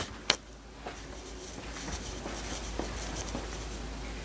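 Two light clicks about half a second apart at the start, then quiet kitchen room tone with a faint low steady hum.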